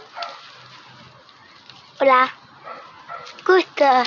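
Two short high-pitched cries, one about two seconds in and a shorter one near the end, over a faint outdoor background.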